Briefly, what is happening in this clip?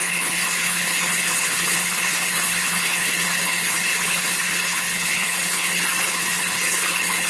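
Countertop blender running with a steady hum while olive oil is drizzled in a thin stream through the lid to emulsify Caesar dressing.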